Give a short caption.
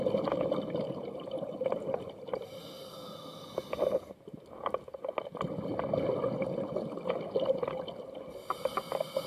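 Scuba diver breathing underwater through a regulator.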